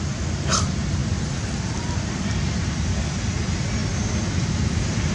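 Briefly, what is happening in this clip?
Steady low rumble of outdoor background noise.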